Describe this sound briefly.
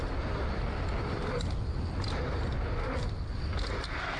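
Mountain bike ridden fast down a dirt jump line: a steady rush of wind and tyre noise with frequent rattles and clicks from the bike.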